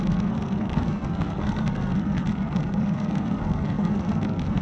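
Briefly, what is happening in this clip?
Small 1/20-scale dual-motor 4WD RC truck running over asphalt: its electric motors and gears give a steady mechanical whir with its tyres rolling on the pavement, changing in pitch as it speeds up and slows down.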